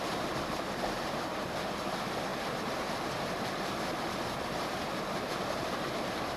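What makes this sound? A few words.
river water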